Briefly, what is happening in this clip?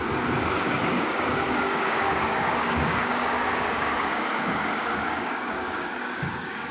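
Diesel engines of a material-handling crane and heavy lorries running steadily.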